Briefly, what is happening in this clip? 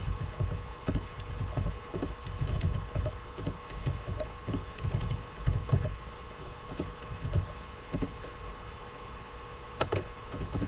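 Computer keyboard keys and mouse clicks, irregular and sometimes in quick clusters, during text editing on a computer, over a steady background hum.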